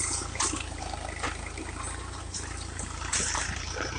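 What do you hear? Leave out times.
Tractor engine running steadily under load as a tine cultivator tears through dry, cloddy soil, with a rushing, crumbling noise of earth through the tines and irregular knocks of clods against the frame.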